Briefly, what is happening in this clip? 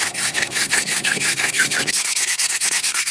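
Wooden hand-drill spindle spun rapidly back and forth between the palms, grinding into a wooden fireboard in a fast, scratchy rubbing.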